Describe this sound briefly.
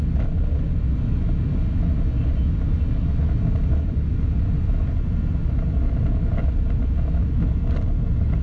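Steady rumble of a vehicle driving along a road, engine and road noise heavy in the low end, with no break.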